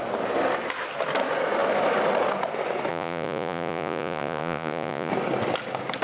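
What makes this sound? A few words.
skateboard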